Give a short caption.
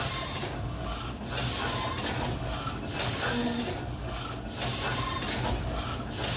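A 1972 Heidelberg Windmill platen press running a hot foil stamping job, its mechanism cycling with a regular, rhythmic clatter.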